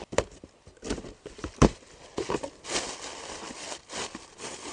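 Cardboard shipping box being opened by hand: flaps and packing rustling and tearing, with several sharp knocks and clicks, the loudest about two seconds in.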